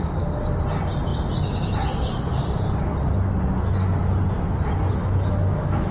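Small birds chirping, with quick trills and short whistled notes, over a steady low background hum.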